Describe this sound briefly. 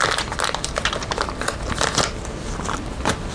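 Clear plastic parts bag crinkling.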